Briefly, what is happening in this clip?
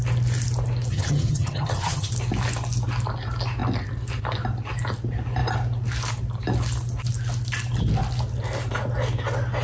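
A person eating rice mixed with mashed potato by hand: wet squishing of the food and chewing with lip smacks, a dense irregular run of small clicks. A steady low hum sits underneath.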